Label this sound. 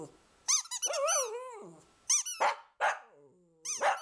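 dog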